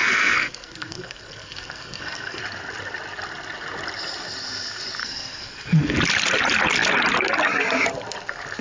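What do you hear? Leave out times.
Scuba regulator breathing heard underwater.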